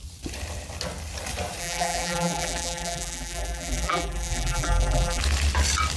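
Smoked herring sizzling over a charcoal fire on a metal grill grate, with several sharp clicks of metal tongs against the grate and platter as the fish is lifted off; the loudest click comes near the end.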